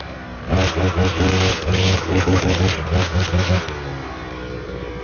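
Petrol brush cutter engine running under load as it cuts grass, with the crackle of the blade through the stalks; about four seconds in the throttle eases and the engine pitch falls.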